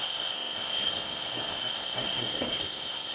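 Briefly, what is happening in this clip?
Jet semi truck's jet engine running with a loud, steady high whine over a rushing roar.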